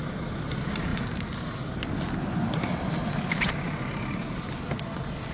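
Ford Ranger Raptor pickup running at low speed as it crawls over a rough, grassy forest track: a steady low engine and drivetrain rumble with a few faint scattered clicks and crackles.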